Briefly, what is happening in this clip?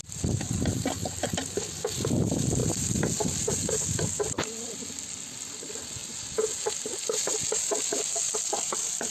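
Chopped onions, tomatoes and peppers sizzling in a large metal pan while a wooden spatula stirs them, scraping and clicking against the metal many times. Chickens cluck now and then.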